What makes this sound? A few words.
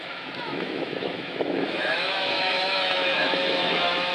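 engine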